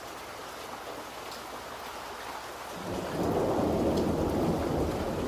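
Heavy thunderstorm rain hissing steadily, with a deep rumble of thunder building about three seconds in and holding on under the rain.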